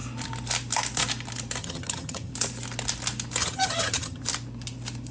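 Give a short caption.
Packaging crinkling and tearing as it is opened by hand.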